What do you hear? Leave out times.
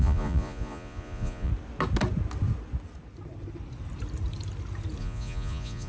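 A knife scraping a sheep's head on a metal tray.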